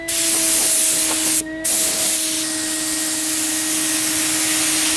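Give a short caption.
Spray gun with a siphon-feed cup spraying primer, a hiss of air and paint each time the trigger is pulled.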